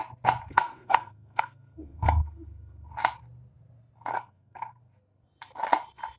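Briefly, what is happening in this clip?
Knife chopping a peeled beetroot on a wooden cutting board: sharp chops against the board in quick runs of several strokes, with short pauses between runs.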